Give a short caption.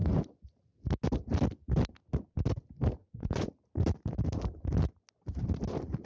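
A buried phone's own microphone recording the earth being dug away above it.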